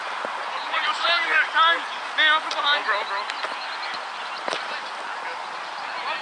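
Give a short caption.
Soccer game on a grass field.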